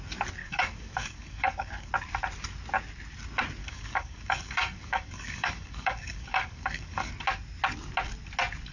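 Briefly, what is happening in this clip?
Water buffalo grazing.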